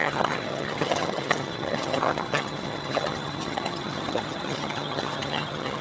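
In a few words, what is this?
dog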